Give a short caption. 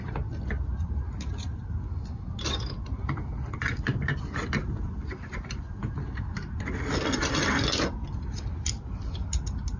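Hard plastic marble run pieces clicking and knocking as they are handled and snapped together.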